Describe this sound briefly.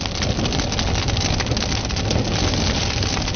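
A loud, dense rushing noise full of fine crackles.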